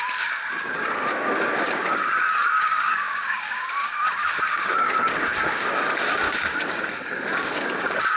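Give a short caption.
Mountain bike freehub ratchet buzzing as the bike coasts downhill, its pitch rising and falling with speed. Under it are surges of tyre noise on dirt and gravel, mixed with wind on the camera.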